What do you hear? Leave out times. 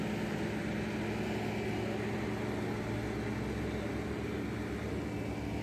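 Diesel engines of asphalt paving equipment, a Roadtec material transfer vehicle and a paver, running steadily under load with a low hum.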